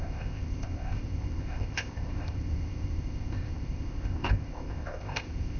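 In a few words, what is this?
CD mechanism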